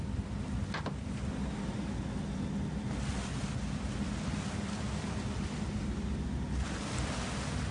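A boat's engine running steadily, with sea and wind noise on the microphone; a sharp knock about a second in, and water splashing at the hull from about three seconds in as a hooked fish is brought alongside.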